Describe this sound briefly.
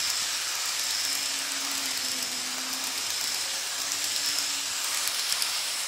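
N-scale KATO 381-series model train running past on its track.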